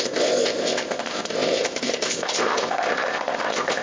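Two Beyblade X spinning tops, Wizard Arrow High Needle and Leon Claw, whirring across a plastic stadium with a steady grinding rattle. Their metal blades clash and clack many times against each other and the stadium walls, and the battle ends in a burst, with one top knocked apart.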